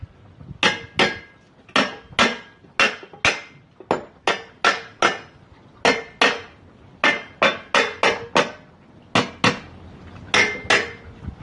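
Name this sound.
hammer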